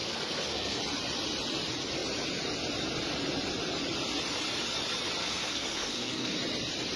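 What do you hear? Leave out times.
Boeing C-17 Globemaster III transport's turbofan jet engines running loud and steady as the plane moves along the runway, heard from right on the aircraft with rushing wind over the microphone.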